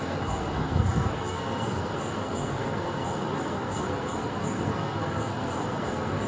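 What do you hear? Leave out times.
Insects chirping: short high chirps repeating in small groups, over a steady hiss and a thin steady high tone.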